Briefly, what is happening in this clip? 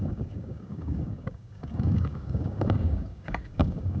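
Skateboard wheels rumbling as the board rolls, with sharp clacks of the board hitting the riding surface.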